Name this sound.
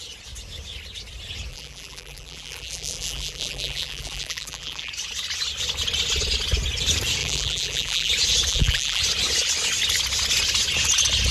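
budgerigar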